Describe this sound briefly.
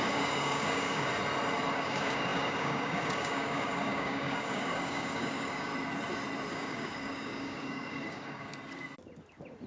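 Coal train's hopper wagons rolling past, with wheel squeal heard as several steady high ringing tones over the rumble and a few sharp clacks.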